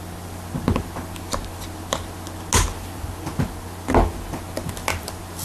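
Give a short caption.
Scattered light clicks and knocks of hands handling things while preparing food.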